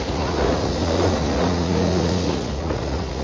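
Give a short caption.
Motorcycle engine running as the bike rides along.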